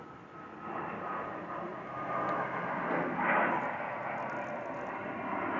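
Distant engine noise, a steady rush that swells about half a second in and is loudest around three seconds in.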